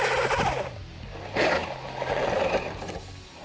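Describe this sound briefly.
Radio-controlled CEN Racing Ford F-450 pickup crawling up a rocky slope: its tyres scrabble and grind over loose rock and dirt in several bursts.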